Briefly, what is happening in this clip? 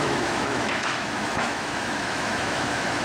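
Steady machine noise of a foam convoluter running, with a few light knocks.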